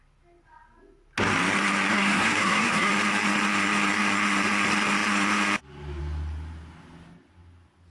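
Electric kitchen blender switched on about a second in, running steadily with a hum for about four seconds while puréeing baby rice porridge, then cut off suddenly. A low rumble swells and fades just after it stops.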